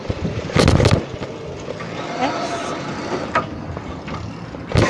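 Riding noise picked up by a camera on a moving bicycle: steady wind and road hiss, with a brief clatter of knocks about half a second in and one more knock near the end.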